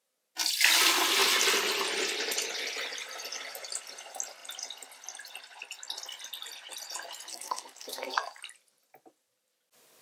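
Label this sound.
pouring water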